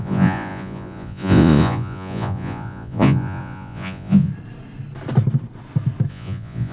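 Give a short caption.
Handling noise: scattered knocks, clunks and scrapes as a DAB Esybox Mini3 water pump is set in place on its shelf and its hose fittings are handled.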